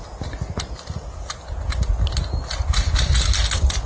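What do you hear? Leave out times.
Metal clicks and clinks of a folding bucksaw being put together by hand: aluminium tube frame, steel tension rod and saw blade fitted and the rod's knob screwed tight.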